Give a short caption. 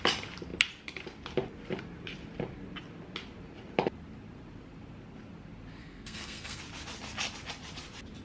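Salad being tossed with tongs in a wooden bowl.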